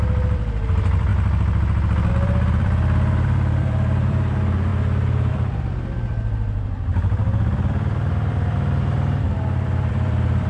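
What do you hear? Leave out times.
Diesel engine of a Zettelmeyer wheel loader running close by, with a whine that rises and falls in pitch as the engine revs, while it carries a hay bale on its bale fork.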